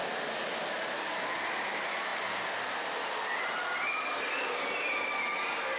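Steady rushing ambience inside the dark ride's cavern, even and unbroken, with faint thin tones drifting through it about four and a half seconds in.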